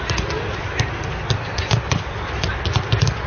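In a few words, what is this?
football kick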